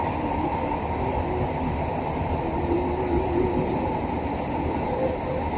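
Passenger train running, heard from inside the carriage: a steady low rumble of the ride with a continuous high-pitched insect-like trill over it, which weakens near the end.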